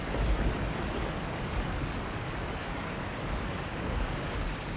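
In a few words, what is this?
noise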